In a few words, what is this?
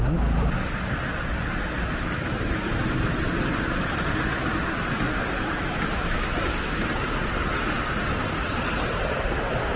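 miniature train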